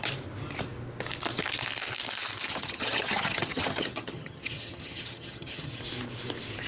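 Crimped wrappers of trading card packs being torn open and crinkled, a dense crackle for about three seconds, followed by softer clicks and rustles as the cards are handled.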